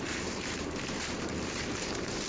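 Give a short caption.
Crinkling and rustling of a loose plastic food-prep glove and a dry nori sheet as rice is rolled up in seaweed by hand, with scattered crackles.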